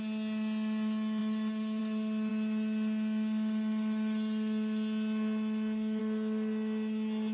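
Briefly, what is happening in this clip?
Makera Carvera Air desktop CNC's spindle turning a single-flute carbide end mill at 12,000 RPM as it cuts a contour through brass plate. The result is a steady, even hum with higher overtones.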